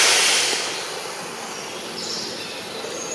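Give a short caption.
Tropical forest ambience.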